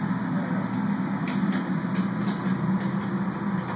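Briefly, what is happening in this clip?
Steady low room hum, with a few faint clicks or taps.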